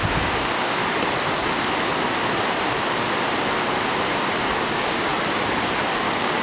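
Steady rushing of a creek and waterfall, an even hiss that does not change.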